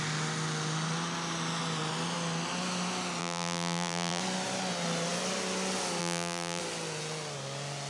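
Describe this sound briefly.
Turbocharged diesel engine of a Ford pulling tractor held at full throttle while it drags a weight-transfer sled, with a high whine falling in pitch as it passes.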